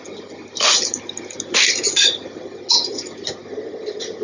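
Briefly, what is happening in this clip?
Metal offset spatula scraping and clinking against a glass bowl while scooping thick chocolate frosting, with four or five sharp clinks and soft squishing of the frosting in between.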